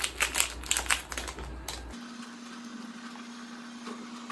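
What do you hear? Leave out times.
Paper pages of a spiral-bound workbook being flipped and handled.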